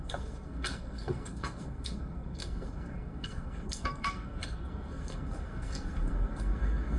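Chopsticks tapping and scraping against a thin yellow aluminium ramen pot while stirring noodles: scattered light clicks, with one sharper ringing tap a little past the middle.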